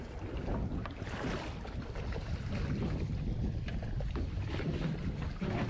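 Wind buffeting the microphone aboard a small fishing boat at sea, over a steady wash of water and boat noise, with a few light knocks.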